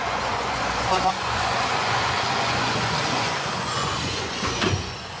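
Semi truck with an end-dump trailer driving past close by, its diesel engine running steadily. Two short horn toots come about a second in, and a brief sharp noise follows near the end.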